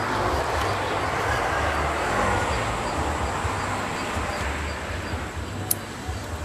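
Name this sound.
engine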